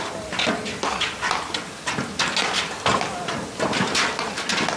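Platform tennis rally: a string of sharp, irregular knocks from paddles striking the ball and the ball bouncing on the court's aluminum deck, with players' feet on the deck.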